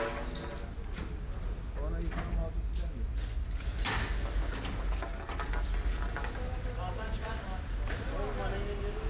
Münzfernsprecher Maybachufer 13 - maybachufer, marktaufbau
09.09.2008 8:40
am münzfernsprecher, marktaufbau
Berlin, Germany, 9 September 2008